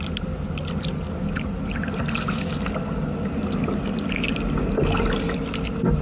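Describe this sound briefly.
Kayak paddling on calm water: the paddle blades dip and water trickles and drips off them in an irregular patter.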